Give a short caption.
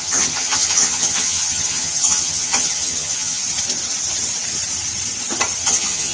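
Hot oil sizzling steadily in a karahi as small dried snack chips (fryums) fry, with a metal spoon scraping and tapping against the pan now and then as they are stirred.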